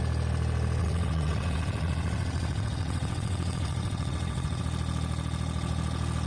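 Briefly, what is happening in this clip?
Deutz turbo-diesel engine of a 2004 Gehl 4640 skid steer loader idling steadily, heard up close from inside the open engine compartment.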